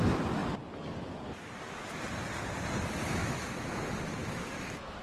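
Sea waves surging and washing over rocks, with wind buffeting the microphone.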